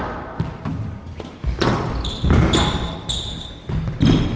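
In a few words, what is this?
squash ball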